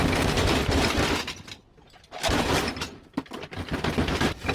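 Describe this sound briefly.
Metal clicks, taps and knocks from hand tools prying and picking at a 1960s Duncan Duplex parking meter, with several longer stretches of rattling and scraping as the housing is worked loose and pulled apart.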